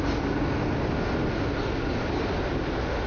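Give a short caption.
A subway train running alongside, a steady loud rumble with clatter from the rails.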